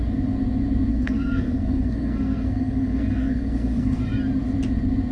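Domestic cat purring steadily, close to the microphone, with a couple of faint clicks.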